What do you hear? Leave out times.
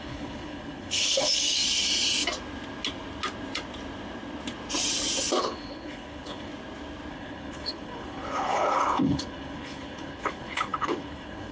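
Tyre-fitting work on an alloy wheel: a string of sharp metal clinks and knocks from tools, wheel and rubber being handled.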